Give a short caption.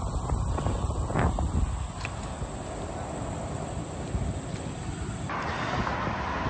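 Wind buffeting the microphone during a bicycle ride, with a few light knocks.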